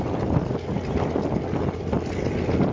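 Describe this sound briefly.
Antonov An-2's nine-cylinder Shvetsov ASh-62IR radial engine running steadily on the ground, propeller turning.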